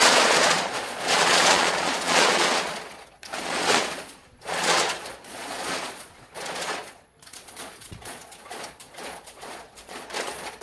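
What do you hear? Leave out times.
Crushed aluminium cans covering full-body costumes rattling and clattering as the wearers move, a dense jangle of many small metal clicks.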